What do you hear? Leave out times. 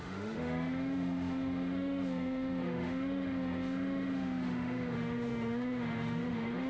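Two-stroke mountain snowmobile engine running hard in deep powder.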